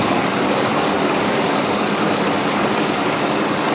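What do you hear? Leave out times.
Steady noise of tyres on a flooded road and heavy rain on a moving car, heard inside the cabin, with a low engine and road hum underneath.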